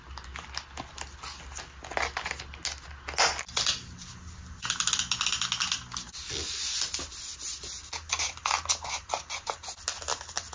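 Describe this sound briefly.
Paper-craft handling sounds while decorating a journal: scissors snipping paper, paper and stickers rustling and scraping, with light taps and clicks at irregular intervals over a faint low hum.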